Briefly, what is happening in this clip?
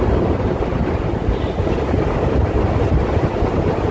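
Road and engine noise of a moving vehicle, a steady rumble throughout.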